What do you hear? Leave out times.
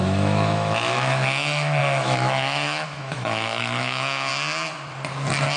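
Mazda RX-7 rally car's rotary engine revving hard on a dirt course.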